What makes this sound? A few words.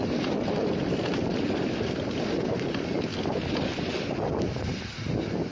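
wind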